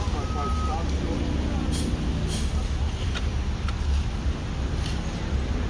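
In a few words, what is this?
fire engine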